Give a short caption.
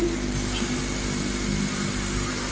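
A steady low hum made of several held tones, over faint even hiss, with no distinct events.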